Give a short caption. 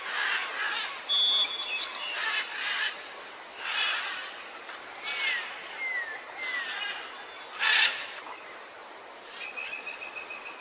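Wild birds calling outdoors.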